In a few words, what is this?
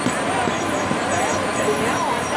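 cheering voice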